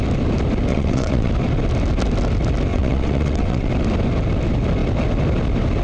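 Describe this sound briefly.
Loud, steady wind rush buffeting a handlebar-mounted camera's microphone on a road bike riding at speed, mixed with tyre noise on asphalt and scattered small clicks and rattles.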